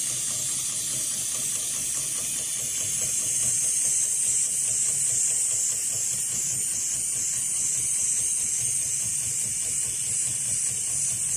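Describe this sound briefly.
HighTex 71008R automatic bar-tacking sewing machine running, stitching a bar tack into a climbing rope, under a loud steady hiss of air that starts abruptly.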